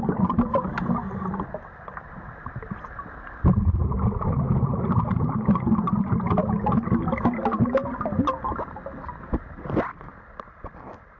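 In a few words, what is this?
underwater bubbles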